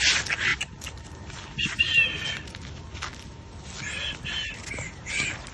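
A few short, high animal calls: one about two seconds in, more around four seconds, and another near the end, with scattered light clicks in between.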